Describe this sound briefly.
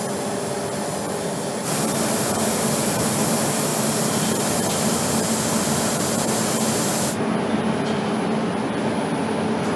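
Air-driven gravity-feed paint spray gun hissing as it sprays, over a steady low drone.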